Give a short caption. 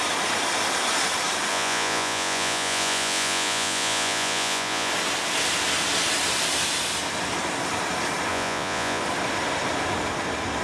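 GWR Hall class 4-6-0 steam locomotive 'Pitchford Hall' moving off slowly with its cylinder drain cocks open, giving a loud, steady rushing hiss of steam.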